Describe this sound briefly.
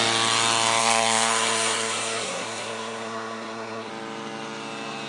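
Brushless electric motor (Scorpion SII-3020, 1110kv on 4S) spinning an 8x8 APC pusher propeller on a foam model L-39 jet in flight, a steady droning whine.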